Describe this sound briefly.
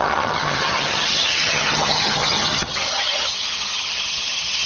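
CNC plasma table's torch cutting steel plate: a loud, steady hiss of the plasma arc.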